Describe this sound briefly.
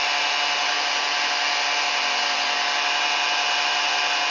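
Milling machine spindle running steadily with a whine while an end mill cuts brass in a conventional cut.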